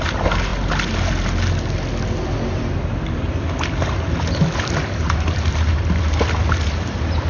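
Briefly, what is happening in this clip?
A small child splashing and paddling in a swimming pool: water sloshing and splashing in irregular bursts over a steady low rumble.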